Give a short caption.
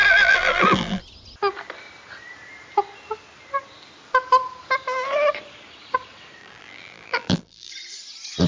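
A string of different livestock calls one after another.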